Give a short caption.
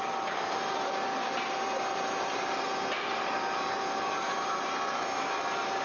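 Selco two-ram baler's 75 HP motor and hydraulic power unit running: a steady, loud mechanical noise with a constant high whine.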